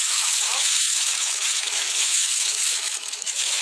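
Plastic bag or wrapping crinkling steadily as it is handled and rummaged through.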